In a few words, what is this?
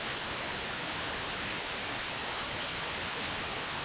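rocket engine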